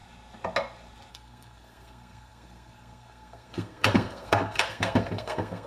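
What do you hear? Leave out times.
Metal parts clinking against the open engine crankcase as they are handled: a couple of single clinks.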